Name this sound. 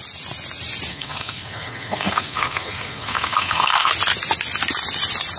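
tinder handling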